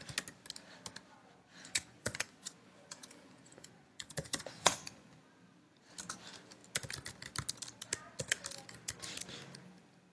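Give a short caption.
Typing on a computer keyboard: quick, irregular key clicks in bursts with short pauses.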